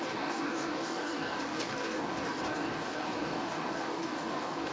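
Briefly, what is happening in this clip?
Steady whir of a nail table's built-in dust extraction fan.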